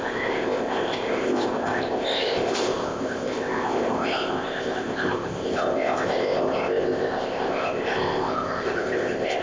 Tourists gather on the roofed open panoramic view place at the upper platform of "Palace in the Sky", the unfinished mansion from the Marcos period in the eighties, now a tourist attraction with widespread views from the top of the inactive stratovulcano Mount Sungay (or Mount Gonzales). Someone from the Tagaytay Picnic Grove is showing a big white snake. WLD 2016
Tagaytay, Cavite, Philippines